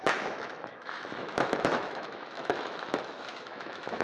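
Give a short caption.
Fireworks display: a steady, rapid run of bangs and crackling.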